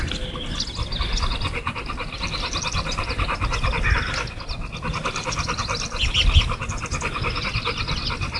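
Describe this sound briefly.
American bully dog panting quickly and steadily with its mouth open.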